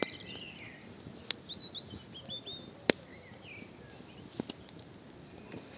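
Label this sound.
fire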